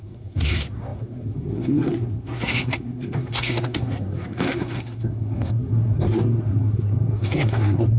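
PVC drain pipes and fittings being handled and fitted: a few scattered short knocks and scrapes over a faint, steady low hum.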